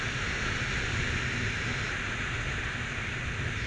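Wind rushing over the microphone of a paraglider pilot's on-body camera in flight: a steady hiss of airflow with an unsteady low rumble of buffeting.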